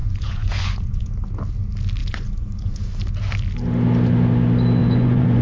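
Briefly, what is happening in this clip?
Soft rustling of food packaging.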